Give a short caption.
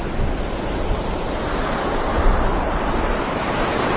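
Ocean surf: waves breaking and washing up the shore.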